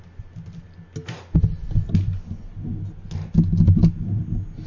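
Irregular computer-keyboard typing and clicking, with dull thumps, picked up close by a desk microphone over a low hum. It is sparse for the first second or so, then busier.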